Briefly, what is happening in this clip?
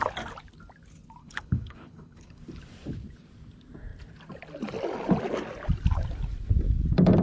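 Knocks and clatter of fishing rods and gear against a plastic fishing kayak's hull.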